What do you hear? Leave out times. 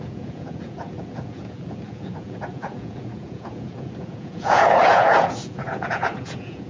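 A ballpoint pen writing on paper, a faint steady scratching with small ticks.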